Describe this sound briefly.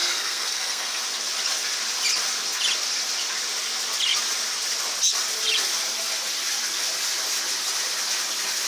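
Steady rush of a small waterfall pouring into a pond, with budgerigars giving short, sharp chirps scattered through it, several in quick succession now and then.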